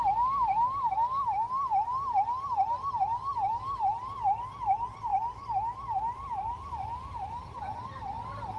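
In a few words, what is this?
siren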